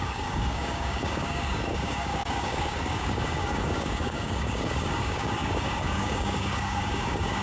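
Steady rushing noise of a bicycle riding along an asphalt road at speed: wind over the phone's microphone mixed with tyre noise on the road.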